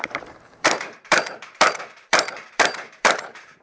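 Six shotgun shots fired in quick succession, about half a second apart.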